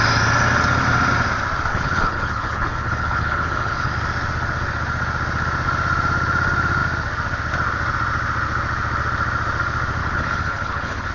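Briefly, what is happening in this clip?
Motorcycle engine running as the bike rides through traffic.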